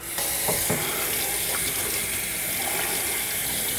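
Kitchen sink faucet turned on and running steadily, drawing water to use as stewing fluid.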